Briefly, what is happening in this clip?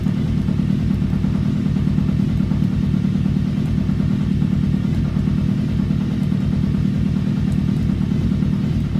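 A machine running steadily: a low, unchanging rumble with a constant hum.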